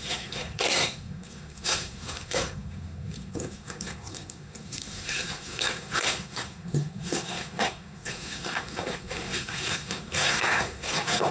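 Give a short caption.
Utility knife blade slitting the tape and black plastic mailer of a parcel, in scattered short rips and crinkles.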